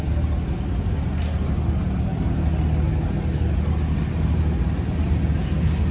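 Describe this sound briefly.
Freight cars of a passing manifest train, tank cars and covered hoppers, rolling through a grade crossing.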